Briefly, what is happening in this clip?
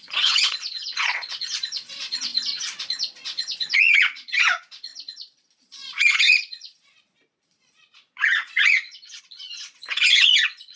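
Young common hill myna, about three months old and not yet able to talk, calling loudly: sharp squawks mixed with long stretches of harsh, rasping chatter, broken by a few short pauses.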